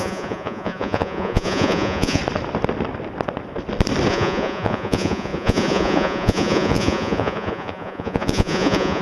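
Fireworks going off: sharp bangs at irregular intervals over a continuous rushing noise.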